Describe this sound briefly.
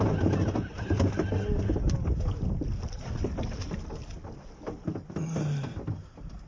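Wind rushing over the microphone and water moving around a small boat, with clicks and knocks from a fishing rod and reel being handled as a rockfish is reeled up and swung aboard.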